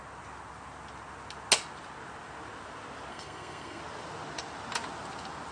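A Nerf Maverick spring blaster fires once with a single sharp click a little under one and a half seconds in, over steady outdoor background hiss. Near the end come a few quick steps on patio paving.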